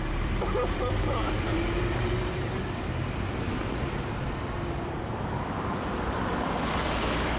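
Cars running in traffic, heard from inside a stopped car: a steady low engine rumble, with the road noise swelling near the end.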